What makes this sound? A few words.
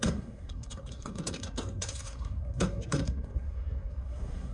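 coin slot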